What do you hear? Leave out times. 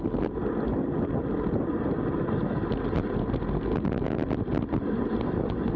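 Wind rushing over the microphone of a camera riding along on a road bike, mixed with tyre and road noise, under a faint steady high tone. Sharp clicks and knocks come at irregular moments.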